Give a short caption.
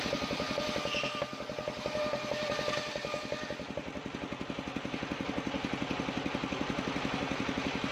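An engine-driven homemade circular saw rig running steadily, with a rapid, even pulsing beat.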